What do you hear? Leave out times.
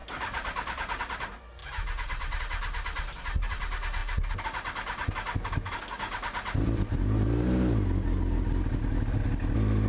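Cold motorcycle engines: the Suzuki GS500F's carbureted twin runs steadily on full choke.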